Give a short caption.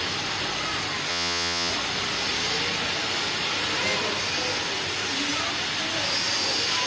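Oxy-fuel gas cutting torch hissing steadily as it cuts through steel plate.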